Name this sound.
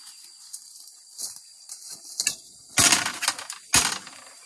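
bamboo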